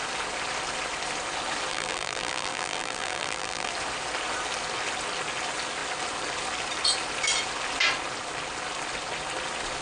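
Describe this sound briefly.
Fried cabbage with fat back and cured ham sizzling steadily in a pot on the stove.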